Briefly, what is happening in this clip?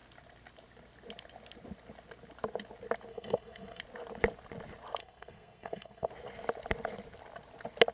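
Muffled water sound heard from a camera held underwater while snorkelling: scattered sharp clicks and knocks.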